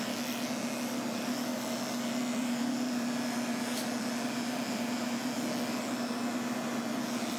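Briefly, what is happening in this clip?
Corded electric grooming clippers running with a steady hum as they shave a schnauzer puppy's matted coat.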